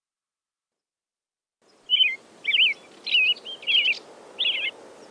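Silence, then a bed of outdoor ambience with a soft low hiss fades in about two seconds in, over which a songbird sings five short, quick warbling phrases, roughly one every half to three-quarters of a second.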